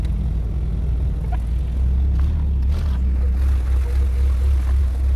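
A car's engine running steadily with a deep, low drone as it drives off-road over muddy ground.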